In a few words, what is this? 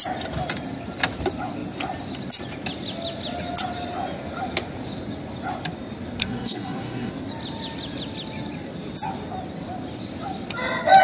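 bananaquit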